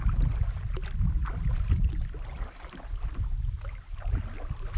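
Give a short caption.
Kayak paddle dipping and dripping.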